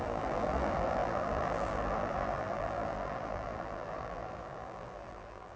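Several coupled Stadler RegioShuttle RS1 diesel railcars passing along the line. The train noise swells to a peak about a second in, then fades as the train draws away.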